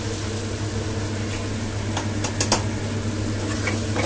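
Steel ladle scraping and clinking against a steel kadhai as thick fried masala is scooped out, with a few sharp clinks, most of them in the middle. A steady low hum from a kitchen appliance or fan runs underneath.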